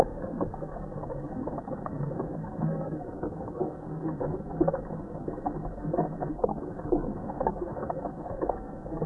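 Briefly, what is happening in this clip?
Stream water rushing and splashing over rocks in a small cascade.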